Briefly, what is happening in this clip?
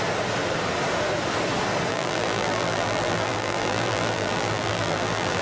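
Vortex D1 cook-quench-chill machine running: a steady rushing wash of water churning through its rotating perforated drum.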